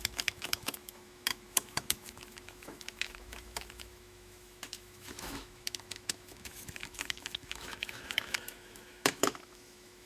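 Light irregular clicks and ticks of small screws being backed out of the sheet-metal plate of a Ford six-disc CD changer mechanism, with metal parts tapping as they are handled. A louder click comes near the end, over a faint steady hum.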